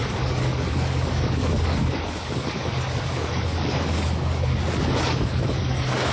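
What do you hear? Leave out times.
A small passenger boat's engine running with a steady low hum, with water rushing along the hull and wind buffeting the microphone.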